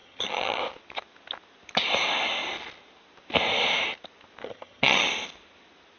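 Heavy breaths in and out through the nose, four in all, each about half a second long, with small wet clicks of chewing between them from a mouthful of burger.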